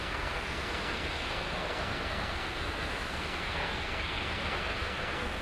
langenfeld, steel factory
industrial production - recording inside a factory hall of the steel company schmees - here: abspritzen der stahlform mit wasserdrucksstrahl
soundmap nrw/ sound in public spaces - in & outdoor nearfield recordings
Langenfeld, Germany, 22 July, 13:40